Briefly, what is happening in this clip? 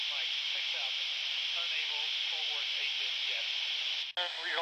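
Air traffic radio voices received in AM on a handheld ham radio and heard through its speaker: clipped, muffled voices under a steady hiss of static.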